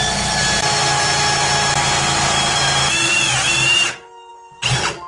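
Milwaukee cordless hammer drill driver trying to drive a self-drilling screw into 12 mm steel H-beam. The motor whine is steady for about four seconds, dips in pitch as it bogs under load, and stops. A brief second pull of the trigger follows near the end. The screw fails to go in.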